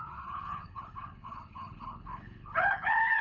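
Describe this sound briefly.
Rooster crowing.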